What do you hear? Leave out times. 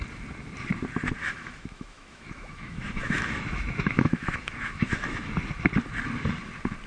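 Sea kayak being paddled through choppy water: the paddle blades dip and splash on alternate sides stroke after stroke, and water slaps and gurgles against the hull.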